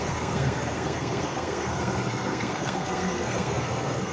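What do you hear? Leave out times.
Steady hum of a running air conditioner unit, an even whir with a low drone beneath.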